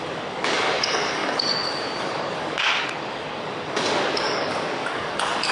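Table tennis rally: the celluloid ball clicks off the bats and table several times, with short high squeaks of rubber-soled shoes on the hall floor as the players move.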